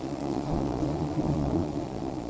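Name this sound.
thunder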